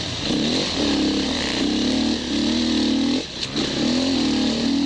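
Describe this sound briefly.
Off-road motorcycle engine under riding load on a rocky trail, pitch rising and falling again and again as the throttle is opened and shut, with short drops at gear changes. Scattered knocks from the bike over the stones.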